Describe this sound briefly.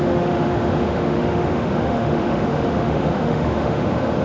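GE ES44 locomotives, with 12-cylinder GEVO diesel engines, approaching from a distance. Their engines make a steady drone with a few steady tones over it.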